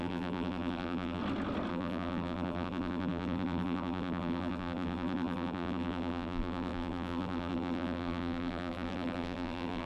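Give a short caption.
Boat's outboard motor running steadily with a constant low hum, under a haze of wind and water noise.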